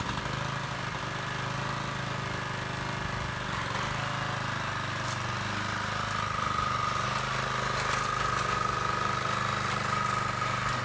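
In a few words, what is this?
tiller engine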